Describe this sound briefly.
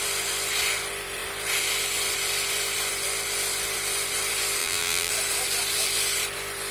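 Hot-air rework gun blowing a steady hiss of hot air onto a motherboard VRM MOSFET to desolder it. The MOSFET has tested shorted on all three pins.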